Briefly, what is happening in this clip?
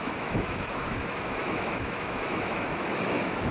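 Wind buffeting the microphone in gusts over the steady rush of rough sea and breaking surf.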